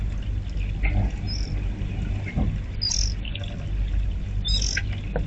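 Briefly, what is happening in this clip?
Birds chirping in short, scattered high calls over the steady trickle of a small garden fountain spilling into its basin.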